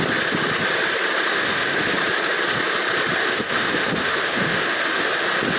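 Graphite pencil drawing on paper: a few faint short scratching strokes over a steady background hiss.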